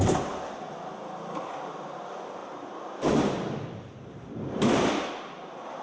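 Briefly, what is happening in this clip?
Skateboard wheels rolling across a smooth skatepark floor.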